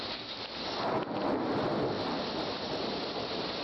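Torrential rain driven by strong squall-line winds, a loud, steady rush that starts abruptly and holds throughout.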